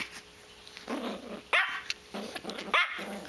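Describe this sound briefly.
Yorkshire terrier growling and barking in repeated short bursts while guarding its fleece rope toy from another dog, a toy-guarding outburst.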